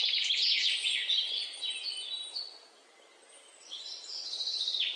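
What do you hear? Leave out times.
Songbird singing.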